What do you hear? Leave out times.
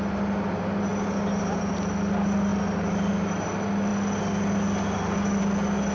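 Passenger train carriages rolling slowly along a platform: a steady low hum over the rumble of the wheels.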